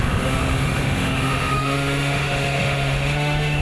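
Small engine of a tracked tundra vehicle running at a steady speed with an even note.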